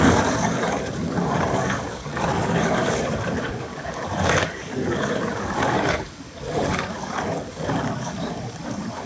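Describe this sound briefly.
Woodypress surfskate's wheels rolling on rough asphalt: a rumbling noise that swells and dips with each pump and carving turn, with a few sharper scrapes, growing fainter as the board moves away.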